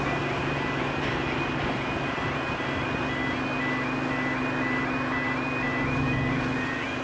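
Two level crossing warning alarms sounding, each a short rising warble repeated about once a second, slightly out of step with each other, over a steady low hum.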